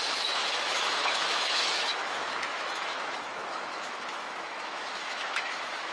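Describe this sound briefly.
Heavy hail pelting down.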